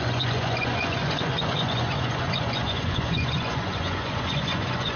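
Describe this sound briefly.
00 gauge model train running on garden track.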